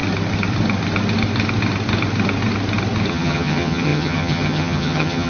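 Homemade magnet flywheel machine running: a small 12 V electric motor turns a 10 kg flywheel and its crank linkages, with a steady low hum under a rapid patter of light clicks, several a second.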